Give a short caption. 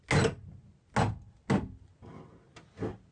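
Wooden chair frame being knocked and pulled apart at its loose glued joints.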